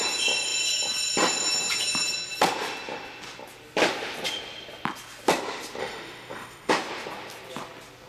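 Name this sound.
tennis ball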